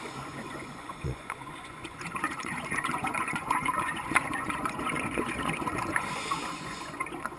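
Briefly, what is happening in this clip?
Scuba diver's regulator breathing heard underwater through a GoPro housing: slow repeating breaths.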